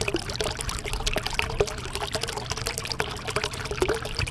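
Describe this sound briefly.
Black wax crayon scratching across paper in quick shading and outlining strokes: a dense, continuous crackly scratching.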